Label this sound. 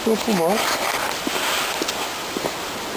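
human voice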